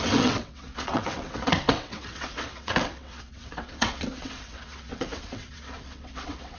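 A cardboard shipping box being opened and its packaging handled: a loud rustling burst at the start, then scattered knocks and rustles of cardboard.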